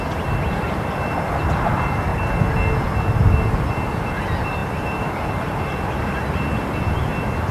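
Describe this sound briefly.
CN freight train rolling away along the track: a steady low rumble and clatter of freight car wheels on rail.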